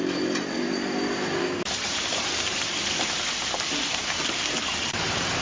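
Green chilies deep-frying in hot oil in an iron kadai: a steady, dense sizzle that starts abruptly about one and a half seconds in. Before it comes a steady low hum.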